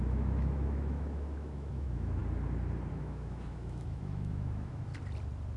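Wind buffeting a small camera's microphone, a steady low rumble with hiss that swells and eases, and a few faint clicks near the end.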